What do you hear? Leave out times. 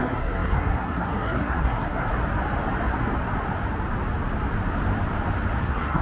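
Steady, unbroken traffic noise: the continuous rush of freeway traffic on Interstate 5, with no single vehicle standing out.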